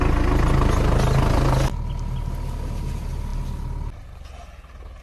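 Tractor diesel engine running loudly and steadily. The level drops abruptly about one and a half seconds in and again about three and a half seconds in.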